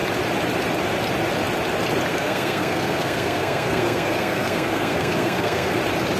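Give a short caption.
Heavy rain pouring steadily, an even, unbroken hiss of countless drops.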